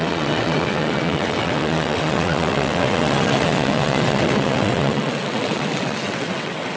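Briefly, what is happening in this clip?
Double-stack intermodal freight train rolling past: steady rumble of steel wheels on rail from the well cars.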